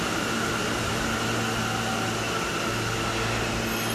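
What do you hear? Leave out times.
R160 subway train alongside the platform, giving a steady electrical hum and whine.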